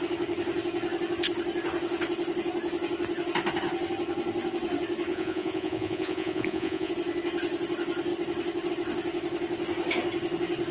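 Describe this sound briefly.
An engine idling steadily, with a fast even pulse to its hum, and a couple of light metallic clicks.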